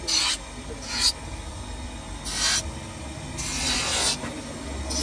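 Wooden knife handle being ground on a bench grinder wheel: five short hissing rasps, each as the wood is pressed to the spinning wheel, the fourth the longest, over the grinder motor's steady low hum.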